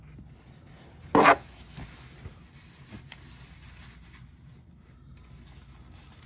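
Paper towel wiping up oil: one short, loud scraping rub about a second in, then faint rubbing with a few light ticks.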